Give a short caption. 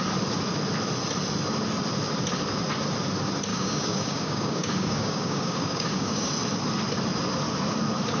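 Paper edge protector (corner board) forming machines running: a steady mechanical hum and whine.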